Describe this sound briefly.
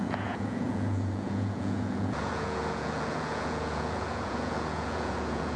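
Heavy vehicle engine running steadily in a tunnel, a loud continuous drone whose pitch drifts slightly.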